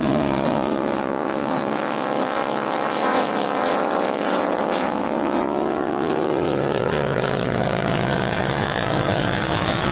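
Boeing Stearman biplane's nine-cylinder radial engine and propeller running in flight, a loud steady drone whose pitch drifts and bends through the middle as the aircraft manoeuvres.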